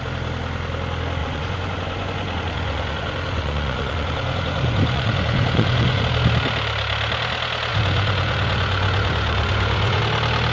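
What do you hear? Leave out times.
Land Rover 110 County's V8 engine running at low revs as it crawls over rough ground, heard close.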